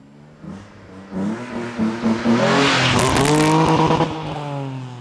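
Opel Vectra V6 driving past close by. The engine note climbs as the car accelerates toward the camera and is loudest with a rush of tyre noise about three seconds in. It then drops in pitch and fades as the car pulls away.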